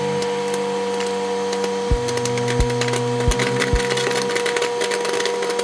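Whirlpool over-the-range microwave oven running on its popcorn cycle, a steady hum under a bag of popcorn kernels popping, the sharp pops coming thicker from about two seconds in. A few dull thumps come through now and then.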